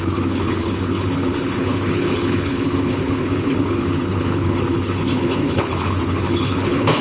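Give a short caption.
Manitou TLB 844S backhoe loader's diesel engine running steadily while the backhoe arm swings the bucket over a drain manhole.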